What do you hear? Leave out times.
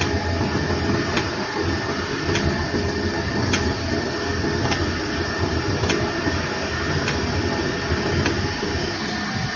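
Horizontal ribbon blender running, its ribbon agitator churning a load of powder in the trough, with a steady machine rumble and hum.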